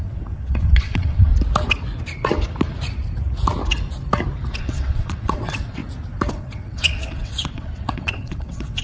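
Tennis balls being struck with racquets and bouncing on a hard court during volley practice: a sharp pop roughly every half second to a second, some louder than others.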